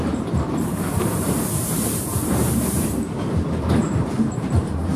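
Fairground ghost-train cars rolling on their track: a steady low rumble with irregular clattering knocks, and a hiss for about two seconds near the start.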